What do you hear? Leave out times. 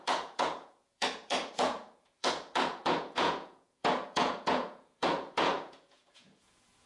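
A mallet knocking on the corner of a walnut box to seat freshly glued hand-cut dovetail joints.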